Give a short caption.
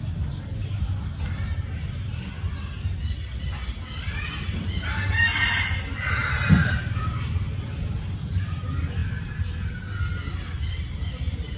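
Outdoor ambience.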